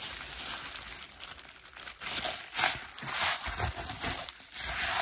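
Plastic bubble-wrap mailer crinkling and rustling as a tissue-paper-wrapped box is slid out of it by hand, with louder bursts of crinkling about halfway through and again near the end.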